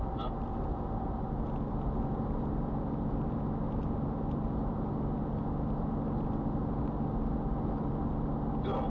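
Car driving at motorway speed, heard from inside the cabin: a steady drone of engine, tyres and road noise.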